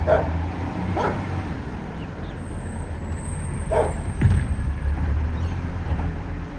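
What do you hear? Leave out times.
Side-loader garbage truck's diesel engine running steadily while its lifting arm empties wheelie bins.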